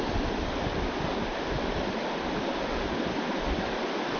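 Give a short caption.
A river running steadily, with low wind buffeting on the microphone.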